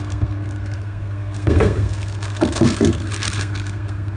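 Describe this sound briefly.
Plastic packaging being handled.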